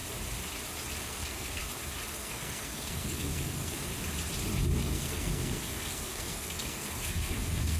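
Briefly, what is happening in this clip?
Heavy rain falling steadily in a thunderstorm, with low rolls of thunder.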